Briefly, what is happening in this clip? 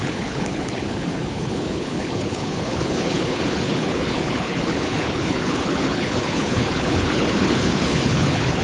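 Ocean surf breaking and churning among shoreline rocks.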